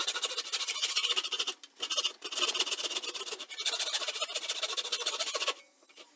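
Handsaw cutting through pallet wood: repeated rasping back-and-forth strokes. It breaks briefly about one and a half seconds in and again for about half a second near the end.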